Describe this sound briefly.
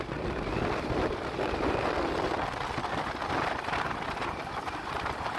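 Wind rushing over the microphone and road noise from a vehicle travelling along the road, a steady dense roar with no clear engine note.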